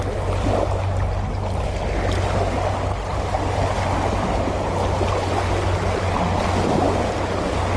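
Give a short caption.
Small sea waves lapping and washing steadily on the shore, with a low steady drone underneath from a distant motorboat engine.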